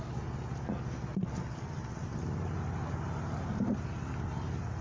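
Steady low vehicle rumble, with three brief thumps, the second the loudest.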